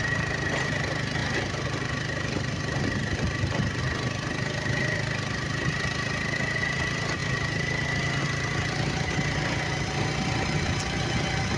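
Motorcycle engine running steadily under way, a constant low hum with a thin steady whine above it.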